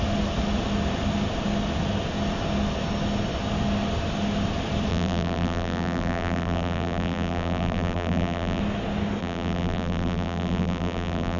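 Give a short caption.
Cessna 208 Grand Caravan's turboprop engine and propeller running steadily at low power, heard from inside the cockpit as the aircraft taxis.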